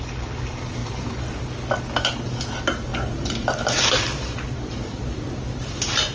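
Metal spoon clinking and scraping against a stainless steel saucepan while hot broth is strained into a blender jar: a few light, scattered clinks, with a short splash of pouring liquid about three and a half seconds in.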